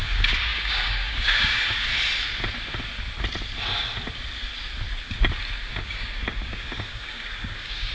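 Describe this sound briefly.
Ice hockey skates scraping and gliding on rink ice, under a steady low rumble on a helmet-mounted microphone, with scattered sharp knocks of sticks and puck.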